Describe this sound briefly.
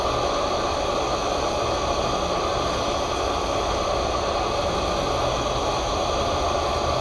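Steady hiss of a lit glassworking bench torch flame heating the glass joint.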